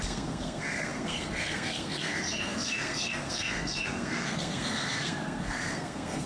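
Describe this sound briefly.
Outdoor birds calling: scattered short calls.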